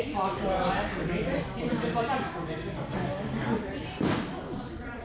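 Indistinct talk of several people echoing in a large hall, with one sharp smack about three-quarters of the way through.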